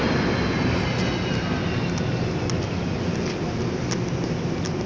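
Steady outdoor city background noise. A faint high whine, as of a passing vehicle, fades out over the first two seconds, and three short sharp ticks come in the second half.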